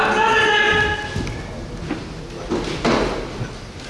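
Kendo kiai: a long, drawn-out shout that trails off about one and a half seconds in, a couple of light thuds on the wooden floor, then a shorter shout about three seconds in, echoing in a large hall.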